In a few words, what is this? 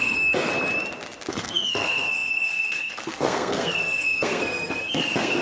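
fireworks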